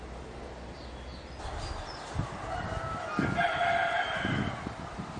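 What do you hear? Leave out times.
A rooster crowing.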